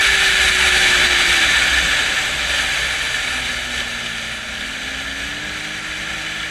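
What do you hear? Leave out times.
Snowmobile engine running under way, its pitch climbing and falling with the throttle.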